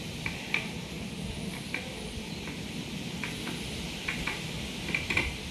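Peacock's beak pecking grain: scattered sharp taps at irregular intervals over a steady background hiss.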